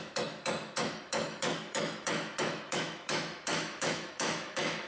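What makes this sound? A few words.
hammer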